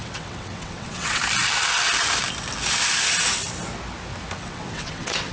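Potassium iodide crystals sliding off a folded paper into a small glass beaker, in two pours of about a second each. A light click follows near the end.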